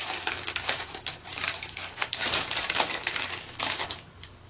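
Clear plastic packaging crinkling and crackling as hands handle it, a dense run of rapid small clicks that stops about three and a half seconds in.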